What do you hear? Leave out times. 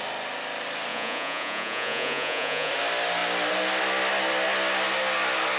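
Two-wheel-drive pulling truck's engine run hard at high revs, dragging the sled down the track.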